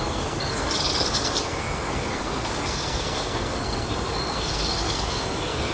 Odenwald Buzzards, 2nd March 09
Lautertal, Germany